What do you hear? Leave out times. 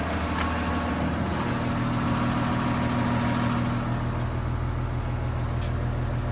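Caterpillar front wheel loader's diesel engine idling steadily, heard close to the machine.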